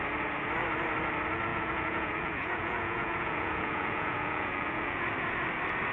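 DJI FPV drone's motors and propellers whirring steadily in flight: a steady whine with several pitches over a rushing noise, the pitch wavering slightly.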